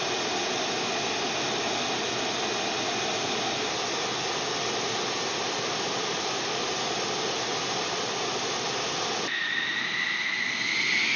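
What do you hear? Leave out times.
F-16 fighter jet engine running steadily at idle, a loud rushing noise with a high-pitched whine on top.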